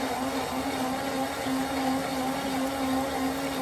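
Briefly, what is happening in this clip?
High-speed commercial countertop blender, under its clear sound-enclosure cover, blending fruit for juice.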